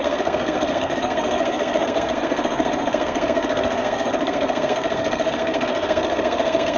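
Sewing machine running continuously at an even speed, stitching a seam through the fabric.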